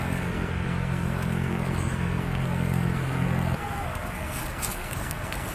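Scale RC crawler's brushed electric motor and geared drivetrain running at crawling speed, a steady low hum. The hum cuts off about three and a half seconds in and gives way to a fainter, wavering whine with light ticks.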